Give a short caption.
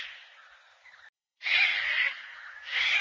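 Gang-gang cockatoo calling.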